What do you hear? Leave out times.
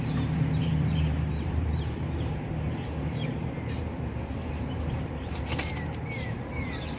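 A bird calling.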